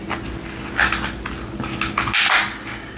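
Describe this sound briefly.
Cooked king crab leg shells cracking and snapping as they are broken apart by hand: a handful of short, sharp cracks spread out.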